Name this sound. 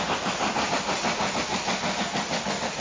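steam locomotive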